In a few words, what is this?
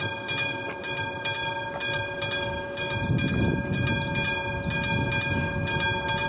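crossing bell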